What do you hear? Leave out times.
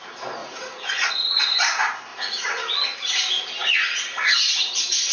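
Fledgling Congo and Timneh African grey parrots flapping their wings in flight, with scattered squawks and chirps from the birds.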